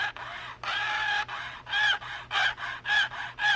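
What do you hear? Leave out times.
Round file pushed back and forth across a Luger's checkered wooden grip panel, chattering with a squealing pitched tone on each stroke as it grabs and releases the wood like a bow on a violin.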